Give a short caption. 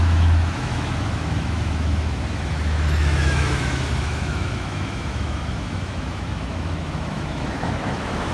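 City street traffic.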